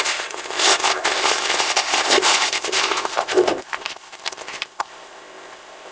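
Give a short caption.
Rustling and crinkling handling noises come in irregular bursts, with scattered light clicks.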